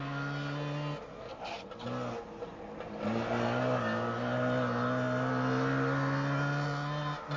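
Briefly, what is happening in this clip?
Trabant 601's two-cylinder two-stroke engine revving hard as the car drives off, holding a steady high note.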